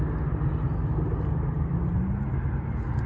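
Small gas engine of a mini bike idling steadily while the bike is held still by its parking brake, its pitch edging up slightly about two seconds in.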